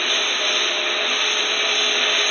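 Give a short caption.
Belt grinder running as a knife's wooden handle is sanded smooth on the belt.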